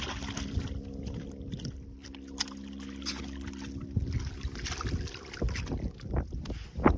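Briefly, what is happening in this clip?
A pike splashing and sloshing in an ice-fishing hole while its line is handled.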